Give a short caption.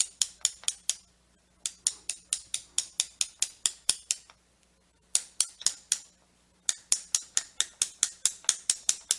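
Needle-nose pliers tapping lightly on the front shaft bushing of a vacuum pump, working it up off the shaft.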